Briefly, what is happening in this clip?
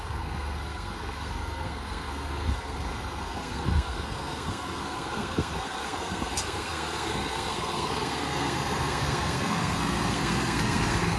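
John Deere 6250R tractor's six-cylinder diesel engine running as it drives over a maize silage clamp pulling a silage roller and edge compactors.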